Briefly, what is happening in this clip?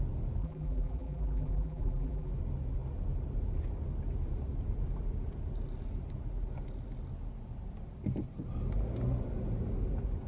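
Car driving slowly, a steady low rumble of engine and tyres heard from inside the cabin.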